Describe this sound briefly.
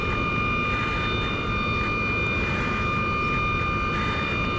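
DN Solutions DVF5000 5-axis CNC machining center reaming holes in 4140 alloy steel with a Kennametal KenReam reamer: a steady high spindle whine over the hiss of coolant spray, with a repeating pulse as the tool works hole after hole.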